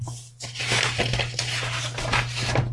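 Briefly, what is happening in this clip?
Sheets of paper being handled and slid across a wooden desk: rustling and light scraping with a few sharp taps, over a steady low hum.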